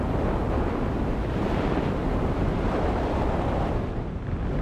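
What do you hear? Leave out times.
Wind rushing over the microphone of a camera worn by a skydiver descending under an open parachute.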